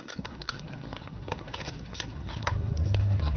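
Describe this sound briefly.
Baby monkey biting and chewing grapes: a run of small wet mouth clicks and smacks.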